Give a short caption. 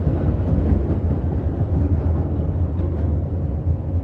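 Chicago 'L' elevated train passing overhead on its steel structure.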